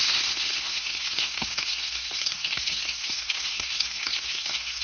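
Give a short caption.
Meat-stuffed baby capsicum halves frying in oil in a non-stick pan.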